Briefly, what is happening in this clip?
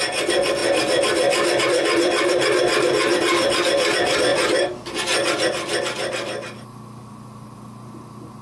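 Hand file rasping along a forged iron latch bar clamped in a bench vise: cleanup filing of the rough forging to flatten it and take off rough edges.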